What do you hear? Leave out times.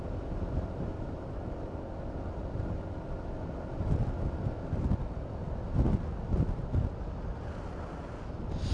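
Honda Forza 350 single-cylinder scooter running along at road speed: a steady engine hum under rushing wind and road noise on the microphone.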